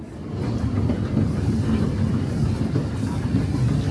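Escalator running: a steady low mechanical rumble that fades in over the first second and then holds.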